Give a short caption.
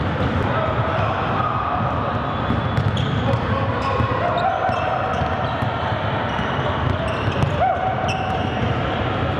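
A basketball dribbled and bouncing on a hardwood gym floor with sharp knocks, mixed with players' indistinct shouts and talk carrying through a large gym hall.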